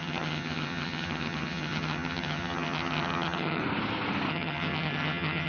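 Heavy rain falling steadily on a corrugated metal roof, a constant even hiss with no breaks.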